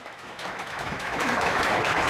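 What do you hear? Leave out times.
Audience applause.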